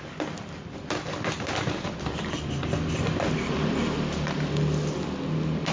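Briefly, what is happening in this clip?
A few sharp clicks.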